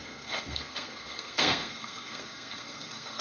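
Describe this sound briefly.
Saucepan of chicken simmering on a wood stove with a steady hiss, broken by sharp clanks of the metal pan and its glass lid being handled.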